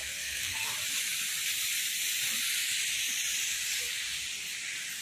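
Steady high-pitched hiss without a pitch or rhythm.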